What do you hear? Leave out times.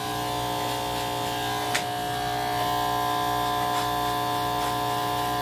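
Corded electric hair clippers running with a steady buzz as they cut hair, worked over a comb.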